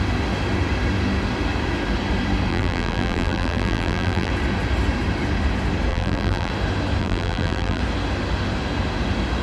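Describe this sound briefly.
Norfolk Southern covered hopper cars rolling past steadily: a continuous rumble of freight car wheels on rail, with a faint steady high ringing over it.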